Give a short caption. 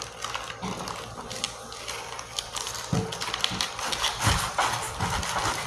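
Pineapple crown leaves rustling and crackling as fingers handle them, with a few soft low knocks of the fruit being moved.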